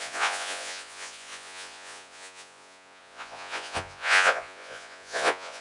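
Plastic shrink wrap crinkling in bursts as it is pulled off a cardboard trading-card booster box. There is a quiet stretch in the middle, then a soft thump about four seconds in, followed by the loudest crinkle and a shorter one about a second later as the box is handled open.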